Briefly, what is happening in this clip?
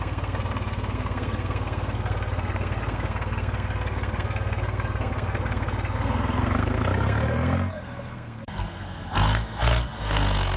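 Tractor engine running.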